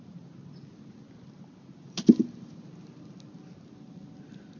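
A brief sharp knock, two or three quick strikes close together, about two seconds in, over a faint quiet background.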